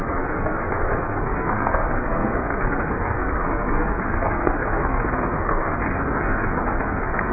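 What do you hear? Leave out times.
Steady heavy rain falling, an even hiss with the fine patter of drops.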